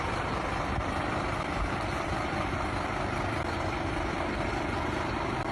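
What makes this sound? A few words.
fire engine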